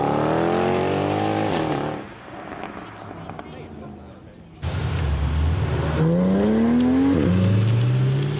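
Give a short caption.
Performance cars accelerating hard one after another.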